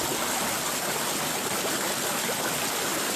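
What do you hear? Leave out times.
Shallow stream running over rocks, a steady rush of water close to the microphone.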